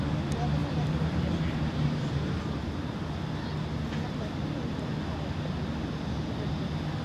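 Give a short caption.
Steady low rumbling background noise with faint distant voices.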